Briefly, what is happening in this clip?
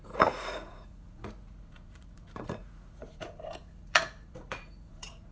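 Kitchenware clattering: a plate and a glass jar handled on a wooden counter, with clinks and knocks.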